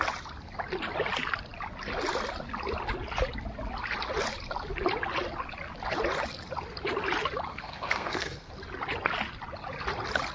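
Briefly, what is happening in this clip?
Carbon kayak paddle dipping into lake water stroke after stroke: a steady rhythm of splashes and drips, with a low rumble underneath.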